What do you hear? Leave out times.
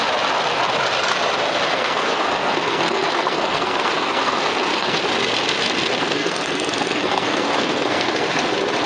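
Bamboo train (norry) running along the rails, its small 6-horsepower gasoline engine running steadily under the noise of the wheels rolling on the track.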